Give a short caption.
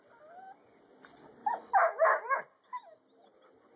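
Dogs at play: faint whines and small vocal sounds.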